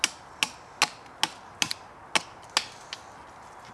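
A hatchet chopping a point onto the end of a green sapling stake: about eight sharp chops of the blade into the wood, roughly two a second.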